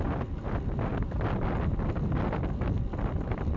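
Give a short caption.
Wind buffeting the microphone of a bike-mounted camera on a road bicycle riding at about 32–35 km/h: a loud, steady rushing roar that wavers slightly in strength.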